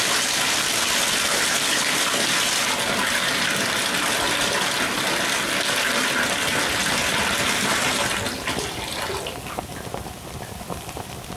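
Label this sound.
bathtub tap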